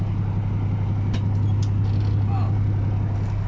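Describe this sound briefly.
Diesel engine of a 1962 Mercedes-Benz 312 van idling with a steady low hum, heard from inside the cabin.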